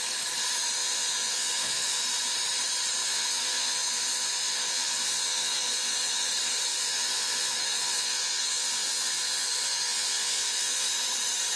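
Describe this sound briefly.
Steady loud hiss of gas flowing.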